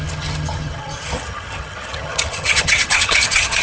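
Glass gel polish bottle rolled quickly between the palms to mix the gel: a run of light, rapid clicks, about seven a second, starting a little past halfway and growing louder, as the bottle taps against long acrylic nails and fingers.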